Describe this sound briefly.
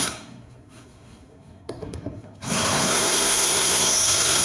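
Cordless drill turning a quarter-inch hollow diamond core bit into a wet travertine limestone tile.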